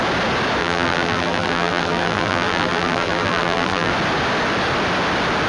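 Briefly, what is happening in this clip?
Steady, loud rush of airflow over a camera mounted on the tailplane of an EV-97 Eurostar ultralight in flight, an even roar with no clear engine note standing out.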